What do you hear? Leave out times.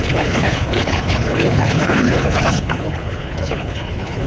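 Indistinct chatter of several people outdoors.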